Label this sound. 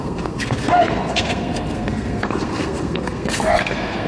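tennis rally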